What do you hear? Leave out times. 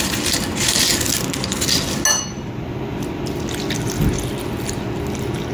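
Metal spoon stirring dry, peanut-butter-coated cinnamon cereal squares in a ceramic bowl: clinks of the spoon on the bowl and a crackly rustle of the cereal pieces.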